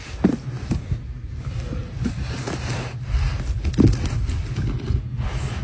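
White lion gnawing and biting at a whole pumpkin: irregular crunches and scrapes of teeth on the rind, with a sharper crunch about four seconds in.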